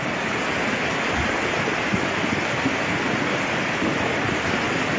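Muddy floodwater torrent rushing down a village street in a steady, loud rush: a small mountain stream turned flash flood, swollen by days of continuous rain.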